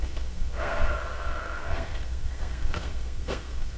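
A woman breathing out hard with the effort of a leg-lift core exercise, one long breath about a second in, with a few faint clicks around it.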